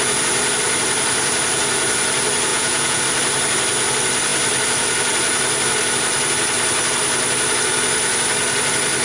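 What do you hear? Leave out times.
Chinese mini lathe running steadily under load, turning a 316 stainless steel bar with a carbide insert tool, with a high whine over the machine's running.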